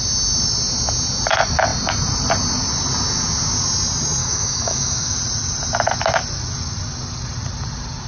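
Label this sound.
insects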